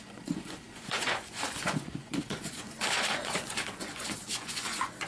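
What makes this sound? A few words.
paper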